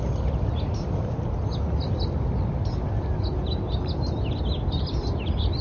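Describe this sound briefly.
Many small birds chirping in quick, high, overlapping calls over a steady low rumble.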